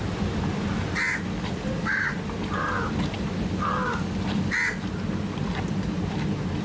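Crows cawing: five short, harsh caws spread over about four seconds, some louder and sharper than others.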